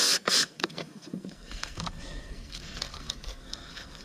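Power drill running with a whine that wavers in pitch, stopping a third of a second in, then a second short burst of the drill; after that, scattered light knocks and clicks.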